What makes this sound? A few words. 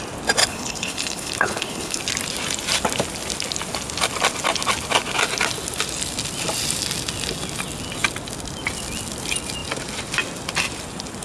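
frying pan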